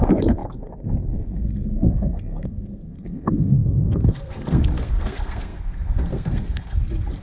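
Water splashing and sloshing as a small hogfish is let go at the surface, heard muffled with the microphone dipped under the water. About halfway through, the microphone comes back out of the water and wind noise and water lapping take over.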